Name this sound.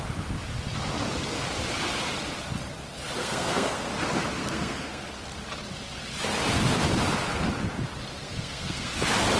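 waves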